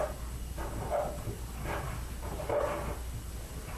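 A dog barking off-screen: about four short barks, roughly a second apart.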